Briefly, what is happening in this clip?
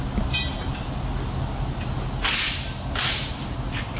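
Ratchet wrench turning the drive shaft bolts on the underside of a Suzuki Every van, in several short bursts of ratcheting with pauses between.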